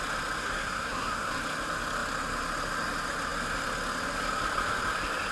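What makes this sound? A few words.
go-kart engine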